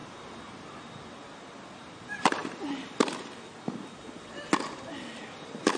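Tennis ball struck by rackets in a rally: after a hush, about five sharp knocks roughly a second apart, starting about two and a half seconds in.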